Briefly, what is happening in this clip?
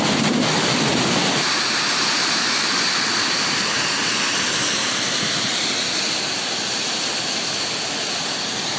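Steady rushing of a waterfall.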